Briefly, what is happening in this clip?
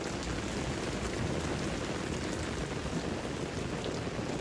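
Heavy rain pouring down steadily, a dense, even hiss of rain falling on stone steps and foliage.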